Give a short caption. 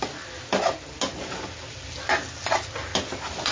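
A steel spoon stirring and tossing sliced potatoes in a black kadai, knocking and scraping against the pan at irregular moments, over a faint sizzle of frying. Spice powders are being mixed into dry-fried potatoes on a low flame.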